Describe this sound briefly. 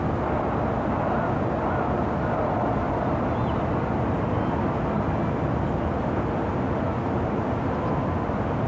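Calm harbour ambience: a steady distant rumble of road traffic and engines, with a faint steady hum and a few faint high chirps now and then.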